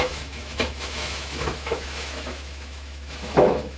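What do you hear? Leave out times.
Thin plastic wrapping rustling and crinkling as it is pulled off an electric contact grill, with a few short knocks as the grill is handled on the worktop.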